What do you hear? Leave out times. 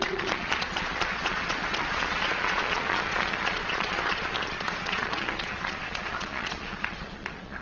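Audience applauding.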